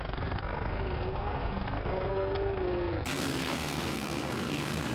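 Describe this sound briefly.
A pack of motocross bikes racing at full throttle, a dense, loud engine rumble with individual engines revving up and down in pitch.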